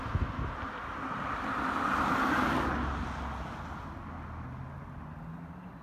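A car driving past on the road: tyre and engine noise swelling to a peak about two seconds in, then fading away.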